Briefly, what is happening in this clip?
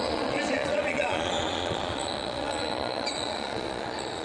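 Handball game sounds in a large sports hall: players shouting and calling to each other, with the ball bouncing on the court floor, all echoing in the hall.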